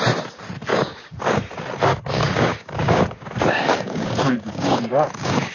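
Irregular crunching and scraping from someone moving about on foot, with clothing rustling, several bursts a second. A voice is briefly heard near the end.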